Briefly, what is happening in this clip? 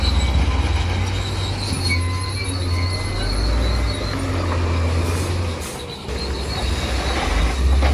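Heavy diesel earthmoving machinery working: a deep engine rumble that rises and falls, with a thin metallic squeal above it.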